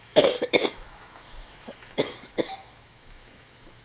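Coughing: two pairs of short, sharp coughs, the first pair just after the start and the second about two seconds in.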